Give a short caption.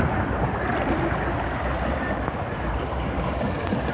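Small sea waves lapping and splashing against shore rocks, with wind rumbling on the microphone. A few sharp clicks.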